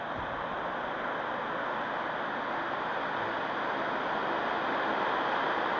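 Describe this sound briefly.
De Havilland Canada DHC-7 Dash 7's four PT6A turboprop engines and propellers running as the aircraft rolls along the runway.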